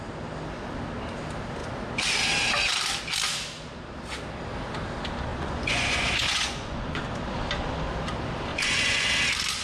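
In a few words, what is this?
cordless driver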